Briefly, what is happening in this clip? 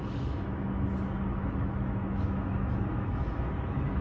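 A steady low hum over a constant rumble of background noise, briefly dipping a few times.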